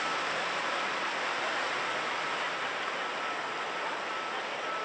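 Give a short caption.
Steady splashing of water pouring over the rim of a fountain basin, mixed with city traffic.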